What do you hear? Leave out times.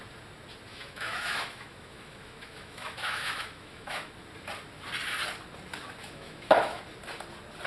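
Plastering trowel scraping over wet cement render on a block wall.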